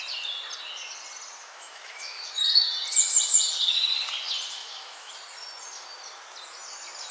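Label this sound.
birds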